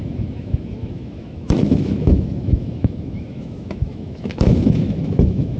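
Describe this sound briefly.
Aerial fireworks bursting overhead: a string of sharp bangs and booms at irregular intervals.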